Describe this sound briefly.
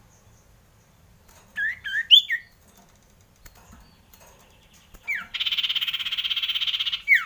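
Common iora (cipoh) calling.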